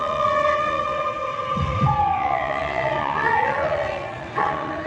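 A voice singing or chanting long, drawn-out notes that slide and waver in pitch, as in sung stage dialogue, with a couple of deep low beats about one and a half seconds in.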